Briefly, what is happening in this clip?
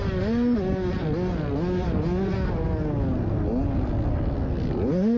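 Dirt bike engine heard close up while riding a motocross track, revving up and down over and over as the rider works through the gears, jumps and corners.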